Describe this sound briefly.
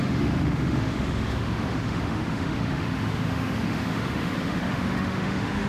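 Jet engine noise from an Airbus A320 (CFM56 engines) passing high overhead as it climbs out.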